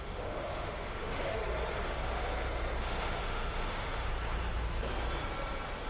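Low, steady background noise with a low hum, which grows stronger twice.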